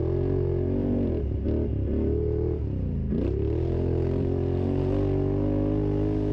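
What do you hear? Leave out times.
Can-Am Outlander 800 ATV's V-twin engine racing under hard throttle.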